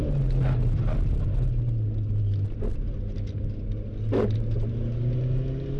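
Subaru Justy AWD rally car's engine heard from inside the cabin under hard driving: the revs drop about a second in, hold, then climb again near the end. A few short knocks cut through the engine sound.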